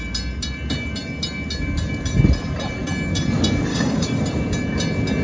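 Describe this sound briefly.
Solar-powered electric railcar rolling along the track toward and past the listener. Its wheels rumble louder and louder as it nears, with a few sharp clacks over the rail joints.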